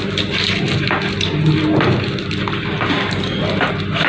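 Aluminium foil crinkling and crackling as it is folded and pressed by hand around a small chocolate, in scattered faint crackles with a sharper crackle near the end.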